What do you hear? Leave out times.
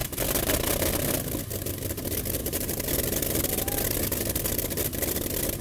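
Wright R-3350 Cyclone 18-cylinder radial aircraft engine from a B-29 running on a test stand, propeller turning, with a rapid even firing beat.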